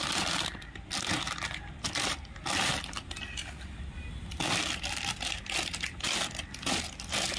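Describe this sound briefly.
Thin clear plastic bag crinkling and rustling in the hands as toy tractor parts are pulled out of it, in irregular bursts.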